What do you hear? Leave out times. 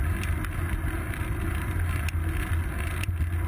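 Riding a bicycle on an asphalt path, heard through a GoPro Hero 2 mounted on the seat post: a loud, steady low rumble of wind buffeting and road vibration, with small ticks throughout.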